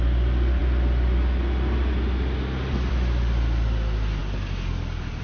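Diesel engine of a log truck loaded with acacia logs, running steadily as the truck crawls along a dirt track, its low note shifting slightly about halfway through.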